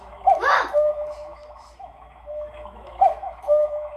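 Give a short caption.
Chalet-style cuckoo clock calling the hour.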